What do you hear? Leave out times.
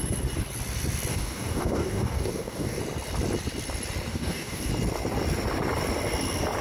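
City street noise from road traffic.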